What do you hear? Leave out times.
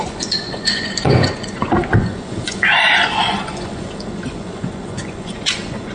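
Close-up eating and drinking sounds.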